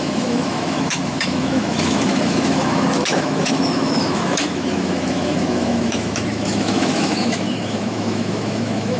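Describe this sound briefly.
White-rumped shama giving sharp clicking calls, about a dozen at uneven intervals, with a few faint short whistled notes, over a steady low background hum.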